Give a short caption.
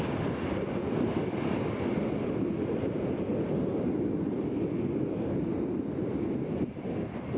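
A Boeing 737-800's twin CFM56-7B turbofan engines in flight as the airliner flies away in a banking turn: a steady jet roar.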